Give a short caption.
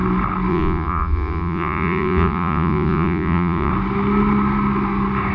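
Yamaha jet ski's two-stroke three-cylinder engine running at speed, its note rising and falling several times as the throttle is opened and eased, with water rushing and spraying past the hull.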